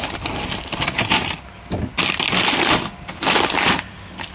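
Foil-lined plastic packet crinkling as it is handled and slid out of a cardboard box, with scattered small crackles and two longer bursts of crinkling in the second half.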